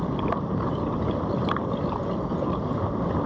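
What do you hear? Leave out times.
Wind rushing over the microphone of a GoPro riding on a moving Citi Bike, over a steady rumble from the ride.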